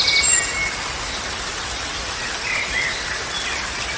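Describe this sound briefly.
Small waterfall splashing steadily over rocks while songbirds sing.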